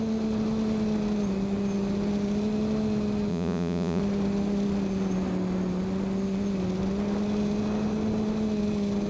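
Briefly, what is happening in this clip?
Quadcopter's electric motors and propellers running with a steady multi-toned hum, picked up by the camera mounted on the craft; the pitch wavers and sags slightly as it flies.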